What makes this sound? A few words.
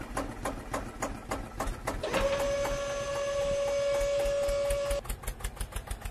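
toy tractor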